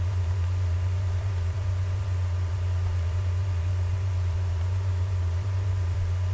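A steady low hum with fainter steady tones above it, unchanging throughout, and no other sound.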